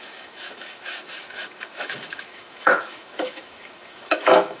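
Kitchen knife cutting through a flounder on a wooden cutting board: soft scraping and sawing of the blade through skin and flesh, with two sharp knocks against the board, about three seconds in and near the end.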